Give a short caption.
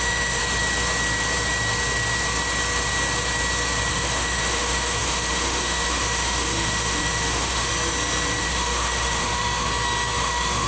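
Electric motorcycle with its rear hub-motor wheel spinning freely on a stand, giving out a loud, steady, jet-engine-like whine with several held tones.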